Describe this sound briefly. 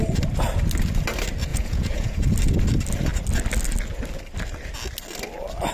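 Mountain bike rolling over a loose rocky trail: tyres crunching on stones and the bike rattling with many irregular knocks, over a steady low rumble.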